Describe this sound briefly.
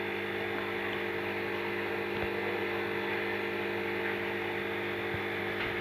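Aquarium air pump humming steadily, an even mains-frequency drone with no change.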